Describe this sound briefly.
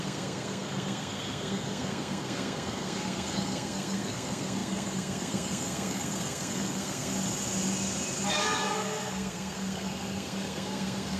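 Comeng electric suburban train running along the platform with a steady hum and rolling noise.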